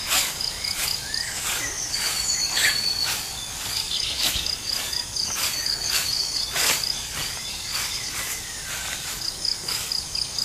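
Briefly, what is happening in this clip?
Outdoor insect chorus.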